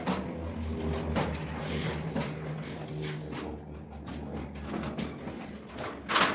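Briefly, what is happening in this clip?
Steel trowel scraping and tapping as drywall joint compound is worked, with scattered clicks and knocks.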